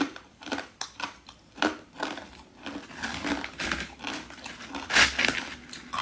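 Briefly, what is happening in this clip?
Close-up crunching and chewing of crisp white ice pieces dusted with matcha powder.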